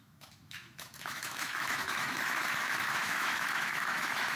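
Audience applause: a few scattered claps at first, building about a second in into steady clapping from the whole hall.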